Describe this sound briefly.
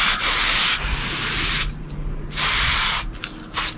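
Aerosol spray paint can hissing as it is sprayed: a long spray first.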